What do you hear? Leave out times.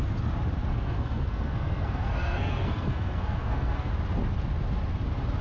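Steady wind rumble on the microphone and road traffic noise from a moving vehicle among motorbikes and cars, swelling briefly a few times.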